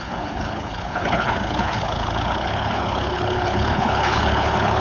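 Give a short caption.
Kubota M6040SU tractor's diesel engine running steadily while plowing.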